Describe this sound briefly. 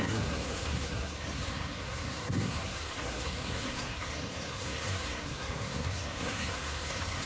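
Chicken and potatoes frying in hot oil in a cast iron pot, a steady crackling sizzle, with a few sharp metal clinks from the lid and tongs.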